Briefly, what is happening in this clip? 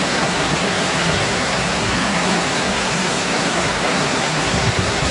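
Shallow stream water running over rocks and stones: a steady rushing and splashing.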